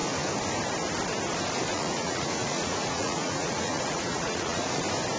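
Namtok Phlio waterfall: a steady, unbroken rush of falling water and spray.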